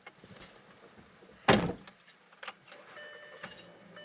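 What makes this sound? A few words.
car chime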